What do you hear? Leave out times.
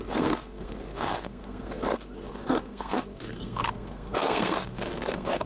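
Close-miked biting and chewing of soft white ice and freezer frost: many crisp crunches in quick, irregular succession, with scraping and crackling.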